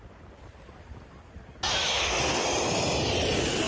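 A jet airliner passing low overhead: a loud engine roar that starts abruptly just under two seconds in, with a slow falling sweep in pitch as it goes by. A quieter low rumble comes before it.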